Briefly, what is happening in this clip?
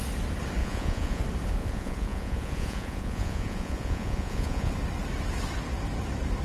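Steady engine and tyre noise inside a moving car's cabin at cruising speed: a low, even rumble with a faint engine hum and a few faint clicks.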